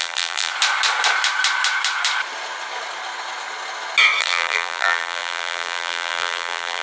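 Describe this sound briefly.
Hot water poured from a kettle into a metal pan.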